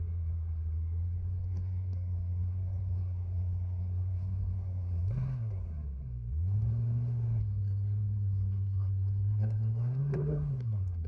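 Land Rover Discovery 2 engine running at low revs while crawling over rocks. About halfway the revs dip and pick up again, and near the end they rise briefly and fall back.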